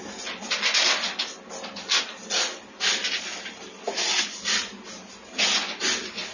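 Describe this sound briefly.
Hands in disposable gloves handling a glossy glass perfume bottle and its cap: irregular clicks, taps and scuffing as it is gripped, turned over and set down.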